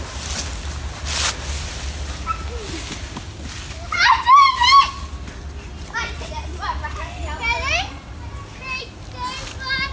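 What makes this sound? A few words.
children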